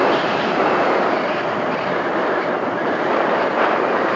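Steady rush of air and airframe noise picked up by the camera riding on an EasyGlider Pro RC glider in flight, easing slightly about a second in.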